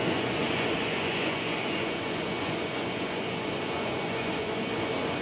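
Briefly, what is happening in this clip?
Steady whooshing run of an industrial panel-processing woodworking machine and its dust extraction.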